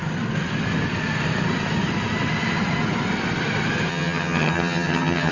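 Engine of a small rice-sack transporter running steadily as it drives across a harvested paddy, with a faint whine that rises slowly in pitch.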